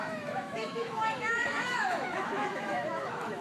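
Women's voices talking in high, lively tones, the words indistinct, loudest about one and a half seconds in.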